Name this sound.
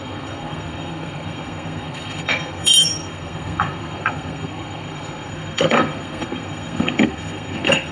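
mixing bowl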